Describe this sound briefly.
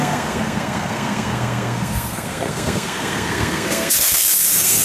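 Garbage truck engine running steadily.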